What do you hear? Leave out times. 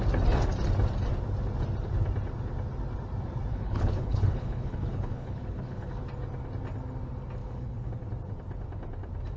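Camper van engine and road noise heard from inside the cab while driving at low speed, a steady low rumble. Several knocks and rattles sound over it.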